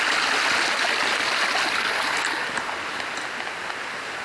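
Running water of a stream, a steady rush that fades gradually, with a couple of faint clicks about halfway through.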